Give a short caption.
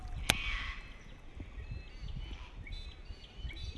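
Birds calling in a run of short, quick calls.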